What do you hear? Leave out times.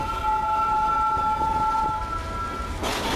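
Electric tram car running, heard from inside the passenger saloon: a steady low rumble with several sharp clacks from the wheels and track, and a whine in two pitches that comes and goes.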